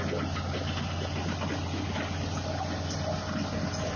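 Hitachi Zaxis crawler excavator's diesel engine running at a steady idle, a constant low hum, with scattered light clicks and knocks over it.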